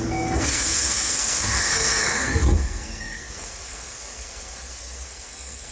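Loud hiss of compressed air from a Keikyu 600 series electric train's pneumatic equipment, lasting about two seconds and ending with a low thud, as the train stands at the platform before departure.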